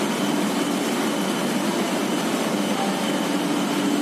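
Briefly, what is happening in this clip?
Cotton waste recycling machinery running: belt-driven electric-motor blowers and roller processing machines making a loud, steady mechanical noise with a constant hum.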